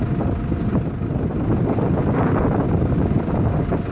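Strong wind buffeting the microphone: a loud, steady rushing roar with no break.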